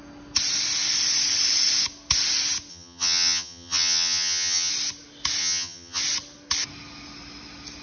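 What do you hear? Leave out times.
Paint being sprayed onto an alloy wheel.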